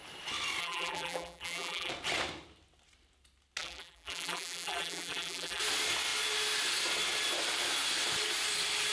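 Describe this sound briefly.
Cordless drill with a paddle mixer stirring cement plaster mortar in a bucket: a few short bursts.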